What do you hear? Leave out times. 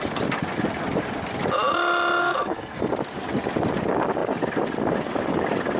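Ford Model A driving along a rough dirt track: engine running with bumping, rattling road noise and wind on the microphone.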